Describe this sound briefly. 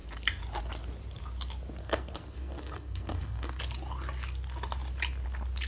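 Close-miked chewing and crunching of crispy fried mushroom, with many sharp crackling bites.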